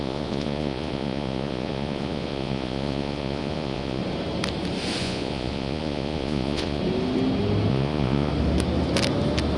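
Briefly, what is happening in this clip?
Cabin noise inside a 2018 Gillig Low Floor transit bus on the move: a steady rumble of engine and road noise with a few scattered clicks.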